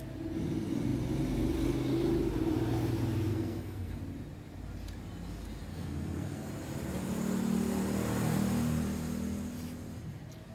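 Two motor vehicles driving past close by one after the other, each engine sound swelling up and fading away, the second passing about seven seconds in.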